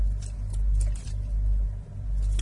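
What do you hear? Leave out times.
Fingers tapping and scratching a white plastic bottle close to the microphone.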